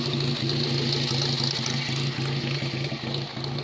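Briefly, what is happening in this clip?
Coventry Climax stationary engine running.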